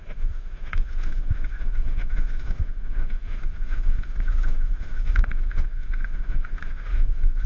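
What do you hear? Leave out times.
Mountain bike clattering and rattling over a rocky trail, with wind rumbling on the camera microphone.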